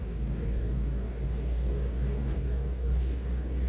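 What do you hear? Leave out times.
Engine and tyre noise of a moving car heard from inside the cabin, a steady low hum that holds evenly throughout.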